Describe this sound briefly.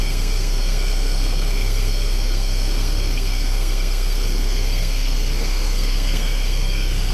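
Mack 12.0-litre AMI diesel engine of a Mack Granite dump truck running steadily, heard from inside the cab.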